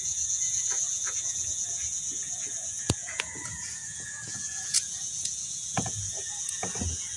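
Insects chirring steadily in a high-pitched, fast-pulsing drone, with a few sharp separate clicks and faint low calls of some animal underneath.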